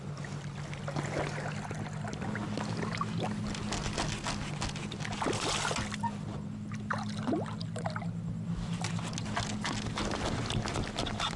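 Water sloshing and splashing against a small boat, with scattered clicks and knocks, thickest about halfway through and again near the end, over a steady low hum.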